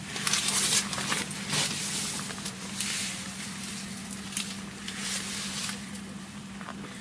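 Rustling and crinkling from hands and clothing handled close to the microphone while a small ice jig is baited, in uneven swells, over a steady low hum.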